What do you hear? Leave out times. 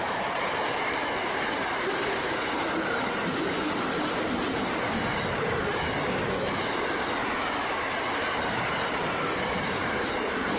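Container freight train passing close: a loud, steady rumble of wheels on rail with some wheel squeal.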